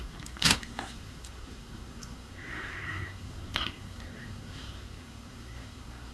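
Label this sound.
plastic container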